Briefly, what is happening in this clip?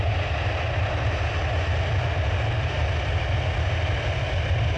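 Jet airliner engines at close range: a loud, steady rush of jet noise.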